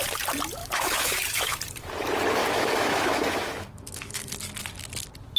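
Paintbrush swished in a plastic cup of rinse water: splashing and trickling in several bursts, then a run of small clicks and taps. A bright ringing ding starts right at the end.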